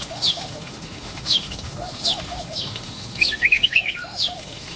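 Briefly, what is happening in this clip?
House sparrows chirping continuously, a rapid scatter of short high chirps.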